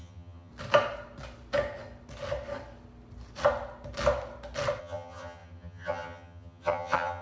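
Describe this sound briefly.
Chef's knife dicing a red onion on an end-grain wooden cutting board: irregular taps of the blade on the board.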